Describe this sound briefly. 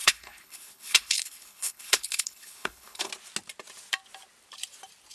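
Hatchet chopping and splitting small sticks of kindling on a wooden chopping block.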